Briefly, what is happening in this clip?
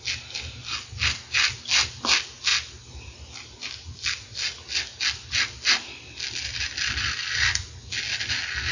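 Merkur 34C double-edge safety razor with a Voskhod blade scraping through two days' stubble under lather. Some longer strokes come first.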